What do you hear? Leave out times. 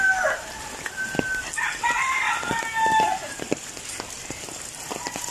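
Roosters crowing.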